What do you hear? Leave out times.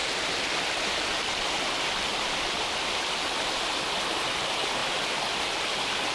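Shallow mountain stream running steadily over rocks: a constant, even rush of flowing water.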